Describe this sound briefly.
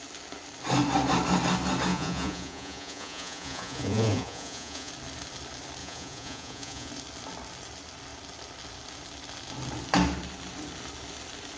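Eggs and tomato slices frying in a pan: a steady sizzle, broken by a few short knocks.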